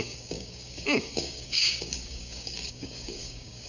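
A voice making two short, quiet sounds about a second apart, over a low steady hum.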